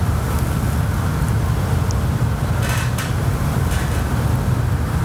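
A steady low hum with a hiss over it, the constant background noise of the room, with a few faint ticks a little after two and a half seconds in.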